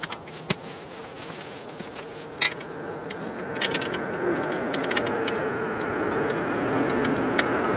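A few sharp clicks of hand tools on the aluminium mounting rail, then a steady drone that swells from about three and a half seconds in and holds.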